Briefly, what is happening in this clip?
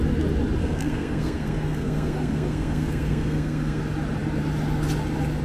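Steady low machine hum and rumble of background equipment, with a few faint light clicks of food being handled.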